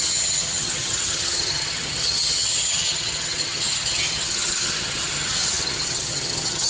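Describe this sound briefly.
Angle grinder fitted with a sanding disc running at a high whine and rasping across the surface of a pine slab.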